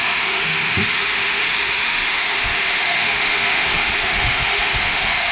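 Weka core drill's brushed motor running free at full speed with a steady high whine, starting to wind down near the end. It is a test run showing that the lead and power switch work.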